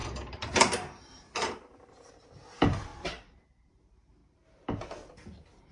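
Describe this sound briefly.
Wooden kennel doors and hatches being handled.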